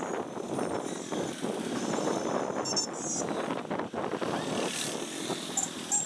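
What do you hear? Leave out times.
Motorbike riding along a wet road in traffic: engine and tyre noise with wind rumbling on the microphone.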